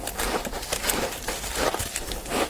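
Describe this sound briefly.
Chunks of shaved ice crunching and squeaking in quick, dense crackles as they are chewed and squeezed in a gloved hand.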